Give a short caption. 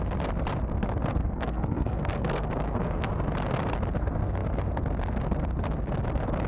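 Steady wind buffeting the microphone of a camera on a moving bicycle, a continuous deep rumble.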